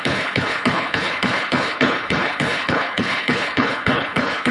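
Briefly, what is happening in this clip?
Hand hammer striking a copper boat nail and rove to set a copper rivet through oak framing. It comes as two short bursts of blows.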